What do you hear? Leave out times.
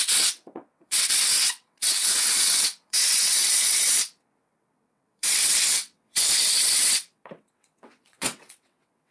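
Compressed-air blow gun giving about six short hissing blasts into the threads of a wing nut, blowing out water displacer and old gunge from threads that had been binding.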